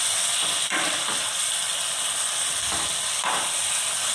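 Mushroom and green chilli fry sizzling in a non-stick pan as a spatula stirs it, with two sharp knocks of the spatula on the pan, about two and a half seconds apart. The masala has cooked down to the stage where the oil separates out.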